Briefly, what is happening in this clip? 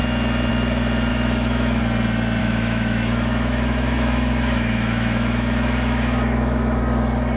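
Kubota BX compact tractor's three-cylinder diesel running steadily under load as the backhoe bucket is curled in to drag the mired tractor backwards through the mud.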